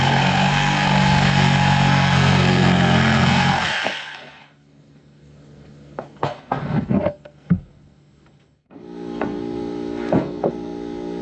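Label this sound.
power tools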